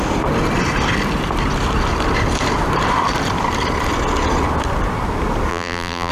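Steady outdoor background noise: a low, uneven rumble under a hiss, with a few faint ticks scattered through.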